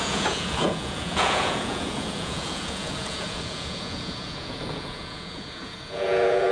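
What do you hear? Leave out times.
Ab-class steam locomotive hissing steam from its cylinders, with a few sharp chuffs of exhaust.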